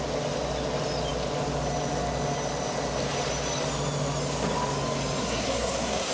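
Steady running of a purse seiner's engines and deck machinery: a constant low hum under an even wash of noise that holds at the same level throughout.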